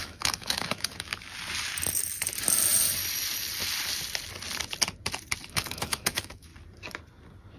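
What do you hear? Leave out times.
Plastic packaging being crinkled and torn open by hand, with a few sharp clicks.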